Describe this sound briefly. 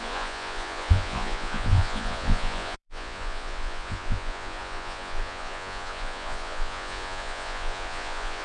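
Shallow rocky mountain creek running steadily, an even rush of water.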